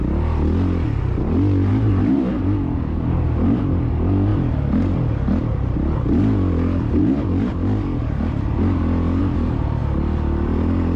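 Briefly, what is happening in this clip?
Dirt bike engine revving under hard throttle, the note climbing and falling continually.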